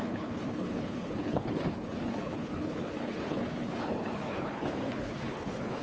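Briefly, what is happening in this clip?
Three Yamaha 350 V8 outboard motors on a Grady-White running steadily at speed, mixed with the rush of water and spray off the hull and wind on the microphone.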